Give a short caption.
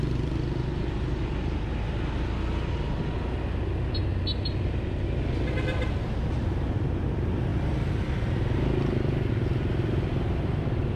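Motorcycle engine and road noise, steady while riding through street traffic.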